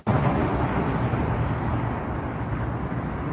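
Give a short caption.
Steady background hiss and low rumble under a faint, continuous high-pitched cricket trill.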